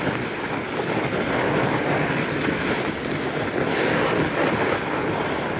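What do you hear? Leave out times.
Fat bike being ridden along a trail: steady rushing wind on the microphone mixed with tyre and frame rattle, with a few sharp knocks along the way.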